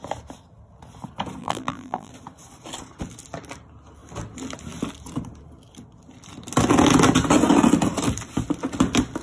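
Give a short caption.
Hands opening a cardboard shipping box.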